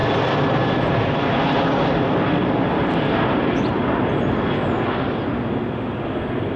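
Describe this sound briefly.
Four-engine Boeing 747-400 freighter climbing out after takeoff.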